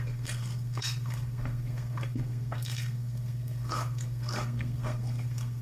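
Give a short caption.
Close-miked chewing of sauced boneless fried chicken: a steady run of small crunches and wet mouth clicks over a constant low hum.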